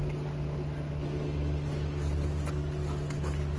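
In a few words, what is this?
hum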